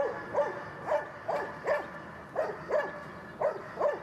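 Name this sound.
dog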